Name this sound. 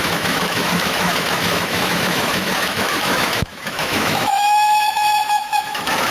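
steam locomotive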